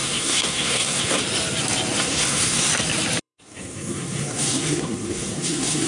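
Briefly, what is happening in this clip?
Rustling and swishing of rice plants with scattered small crackles as someone moves through the field.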